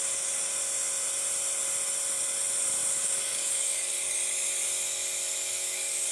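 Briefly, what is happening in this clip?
Steady mechanical whine with a high hiss and a few steady tones, from a car's engine bay while carbon-cleaning fluid is fed into the engine through a hose from a hanging canister.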